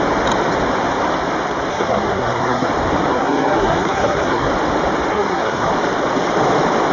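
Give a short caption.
Small waves washing steadily onto a pebble beach, an even watery hiss.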